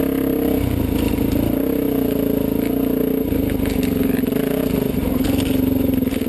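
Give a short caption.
Dirt bike engine running on a trail ride, its pitch rising and falling with the throttle, heard from a camera mounted on the moving bike.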